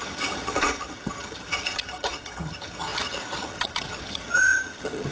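African grey parrot on a wooden branch perch: scattered sharp clicks and taps, and one short high chirp about four seconds in.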